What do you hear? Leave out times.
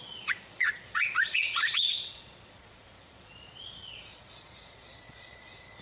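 Olive-winged bulbul singing.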